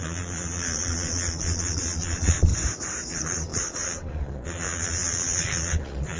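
A person blowing hard through the lips, trying for a loud fingerless whistle: only a breathy, high hiss of air comes out, with no whistle tone yet. There are three long blows, with short breaks about four and five and a half seconds in.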